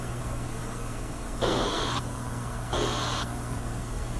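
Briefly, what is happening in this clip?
Cirrus SR20's piston engine and propeller as a steady low drone under an even hiss inside the cabin in cruise flight.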